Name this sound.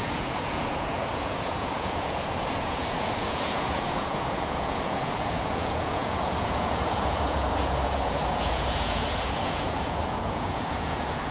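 subway train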